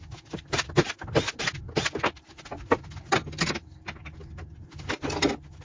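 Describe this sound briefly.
Wood lathe turning a wooden pot blank.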